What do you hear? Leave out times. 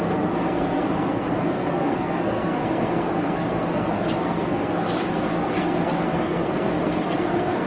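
Steady hum inside a Shizuoka Railway train car standing at the platform, with a constant low tone from its air conditioning and on-board equipment running while it waits to depart.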